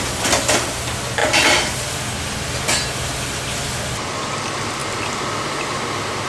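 Long metal tongs clacking and scraping as fried snacks are picked from a stainless tray, a few sharp clatters in the first three seconds, the loudest about one and a half seconds in. Then a steady kitchen hiss.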